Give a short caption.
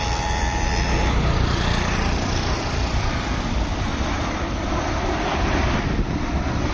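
Jet airliner flying low overhead on approach with its gear down, its engines making a steady loud rumble mixed with city road traffic.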